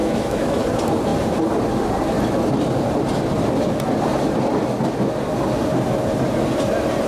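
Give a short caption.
Interior of a former Tokyo Marunouchi Line subway car running on Buenos Aires Line B: a steady rumble of wheels on rail with faint rail-joint clicks and a whining tone that drifts slightly in pitch.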